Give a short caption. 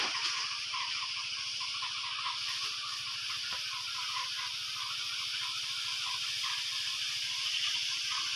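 Hose sprayer misting antibacterial disinfectant over a chicken-house floor: a steady hiss with a faint low hum underneath.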